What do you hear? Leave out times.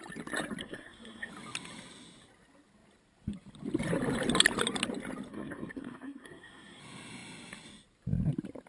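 Scuba regulator breathing heard underwater.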